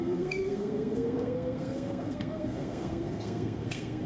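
Stockholm metro C14 train accelerating away from a station, its electric traction motors whining in a rising pitch that climbs for a couple of seconds, drops back and climbs again, over the rumble of the car, with a few faint clicks.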